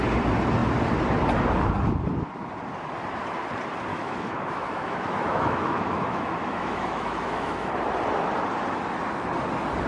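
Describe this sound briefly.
Steady motor and traffic-like noise with a low engine hum.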